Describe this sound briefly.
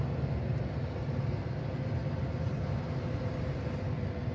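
Road vehicle driving along, heard from on board: steady engine and tyre noise.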